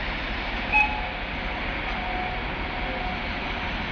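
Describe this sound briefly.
Passenger train behind a class 754 diesel locomotive rolling into the station.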